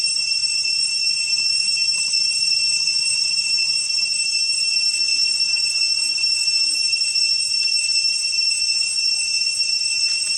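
Cicadas droning in a steady, high-pitched, unbroken whine, with a low rumble underneath.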